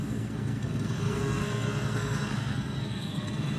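Steady low rumble of road traffic heard from inside a car cabin, with the car's engine idling while stopped in traffic. A faint thin tone rises out of it for about a second in the middle.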